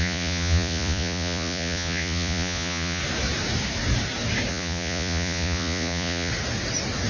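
Steady, even hiss with a low rumble beneath it, and a few faint short chirps now and then.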